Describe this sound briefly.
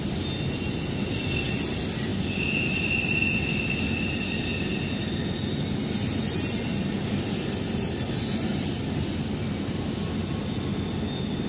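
Norfolk Southern double-stack intermodal freight train rolling past: a steady rumble of wheels on rail.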